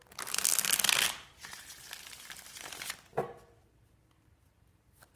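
A deck of tarot cards being riffle-shuffled: a loud fluttering crackle of cards interleaving for about a second, then softer rustling as the halves are pushed together. A single short knock follows about three and a half seconds in.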